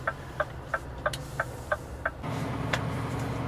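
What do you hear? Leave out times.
Scania truck cab.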